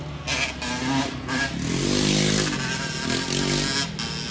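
Dirt bike engines revving, the pitch rising and falling in several long sweeps.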